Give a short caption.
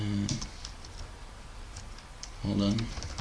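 Computer keyboard keystrokes.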